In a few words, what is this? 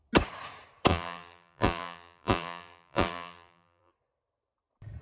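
shotgun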